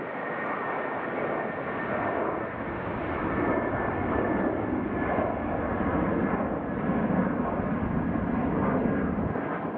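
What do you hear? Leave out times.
Boeing 737-800's CFM56-7B turbofan engines running loud as the airliner rolls along the runway.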